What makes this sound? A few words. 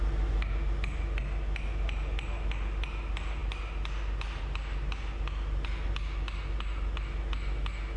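hammer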